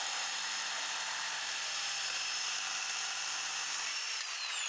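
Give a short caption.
CAT DX57 electric jigsaw cutting a curve in a thin board, its motor running steadily.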